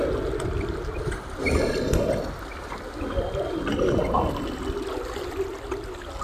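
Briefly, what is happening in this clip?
Seawater lapping and sloshing against the rocks of a breakwater, with a low rumble of wind on the microphone.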